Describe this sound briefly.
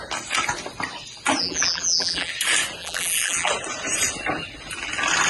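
African elephant calf suckling milk from a large calf nurser bottle, with irregular wet sucking and slurping noises.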